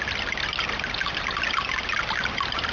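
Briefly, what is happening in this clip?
Water trickling steadily in a rock garden fountain: a dense, even patter of small splashes.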